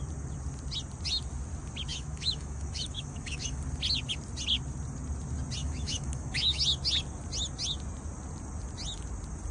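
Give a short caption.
A flock of house sparrows chirping: many short, sharp chips at an irregular pace, bunched into busier spells a few times.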